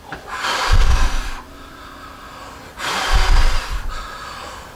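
Breath blown hard at an Andoer AD-M2 on-camera microphone with its furry windscreen fitted, as a simulated wind test. There are two long blows, each a breathy rush with a deep rumble of air buffeting the mic, and a third starts at the very end.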